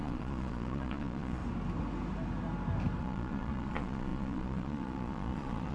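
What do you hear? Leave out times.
JCB 3DX backhoe loader's diesel engine running steadily under load as the backhoe arm digs soil. A few sharp knocks cut through.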